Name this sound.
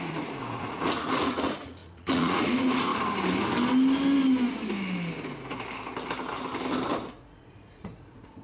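mixer grinder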